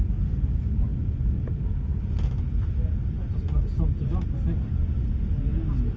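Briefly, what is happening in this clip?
Steady low rumble of a moving railway carriage heard from inside, its wheels running on the track, with a few sharp clicks scattered through it.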